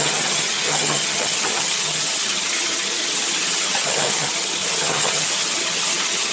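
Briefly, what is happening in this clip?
Narrow-gauge steam locomotive standing with steam hissing steadily and loudly, with soft irregular pulses beneath the hiss.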